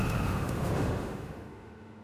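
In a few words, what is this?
car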